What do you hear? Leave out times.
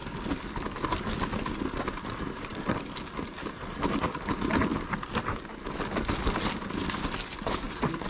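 Mountain bike riding over a rough trail: a constant clatter of knocks and rattles from the tyres on the ground and the bike's frame and chain.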